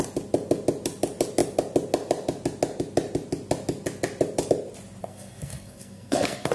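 A plastic tub of chocolate powder tapped rapidly by hand, about seven taps a second for some five seconds, to shake the powder out onto a plate. A brief clatter follows near the end.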